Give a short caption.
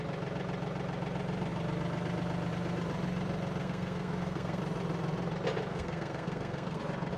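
Small farm tractor's engine running steadily at low speed.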